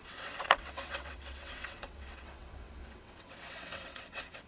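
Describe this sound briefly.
Flocked miniature-figure bases being turned round and shuffled on a board by hand: light rubbing and scraping.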